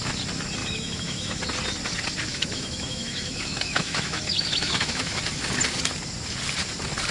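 Outdoor ambience: a steady low hiss with scattered light clicks, taps and rustles, and a few faint thin high calls.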